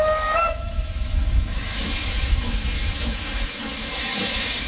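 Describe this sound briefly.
Isle of Man Railway Beyer Peacock 2-4-0 tank engine hissing steam steadily.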